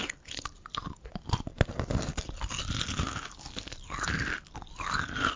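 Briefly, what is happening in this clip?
Close-miked crunching and chewing of kohakutou, Japanese crystallised jelly candy: the crisp sugar crust cracks in many sharp crunches, bite after bite.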